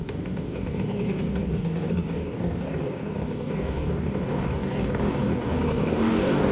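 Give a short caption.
Two-stroke single-cylinder engine of a 1993 Rajdoot 175 motorcycle running as it is ridden up the road, growing steadily louder as it approaches.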